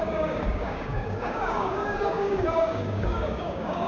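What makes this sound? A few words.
crowd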